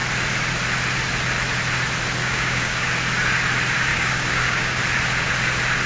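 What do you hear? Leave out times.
Steady in-flight cockpit noise of a Mooney M20E, heard through the intercom/radio audio feed: an even hiss with a low steady hum beneath, unchanging throughout.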